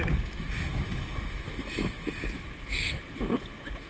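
River water rushing around an inflatable raft, with wind rumbling on the microphone and a few brief knocks and noises from the boat.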